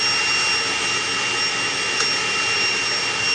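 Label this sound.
leaf blower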